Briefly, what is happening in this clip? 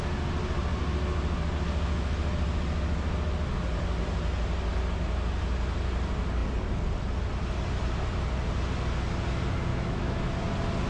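Scania N230UD double-decker bus running on the road, heard from inside the lower deck: its five-cylinder diesel and drivetrain make a steady low rumble, with faint whining tones that drift slowly up and down.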